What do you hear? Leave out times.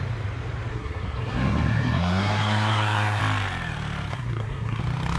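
LS6 V8 in a Nissan Patrol revving hard several times, its pitch rising and falling.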